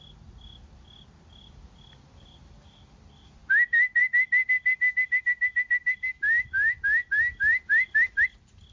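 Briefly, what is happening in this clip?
A person whistling to call racing pigeons down into the loft.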